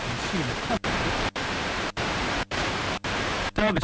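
FM radio hiss from an Eton G3 receiver tuned between stations, stepping up the band: the static cuts out for an instant at each tuning step, about twice a second.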